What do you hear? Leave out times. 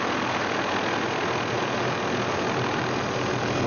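Helicopter engine and rotor heard from inside the cabin: a steady, loud din with a constant low hum underneath.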